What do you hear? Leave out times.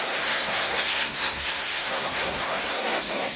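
Dog grooming blow dryer blasting air in a loud, steady hiss that swells and dips a little as it moves over the coat.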